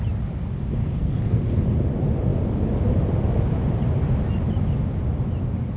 At the beach, Sound of the waves, Hiding behind the stone area, Birds
Zoom H2n MS+XY